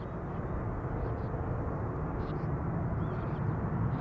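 Steady low rumble of distant jet aircraft across an airfield, with a faint steady hum above it.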